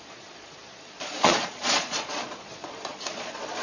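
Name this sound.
cardboard box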